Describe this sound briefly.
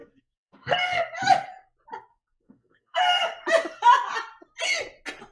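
People laughing hard in several bursts, some of it high-pitched.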